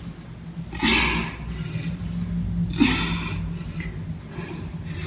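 A woman breathing out hard with the effort of dumbbell squats, twice, about two seconds apart, one breath per repetition, over a faint low steady hum.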